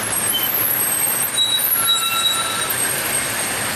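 Routemaster double-decker bus engine rumbling as the bus pulls past close by, amid steady city-street traffic noise, with a few faint brief high squeaks about halfway through.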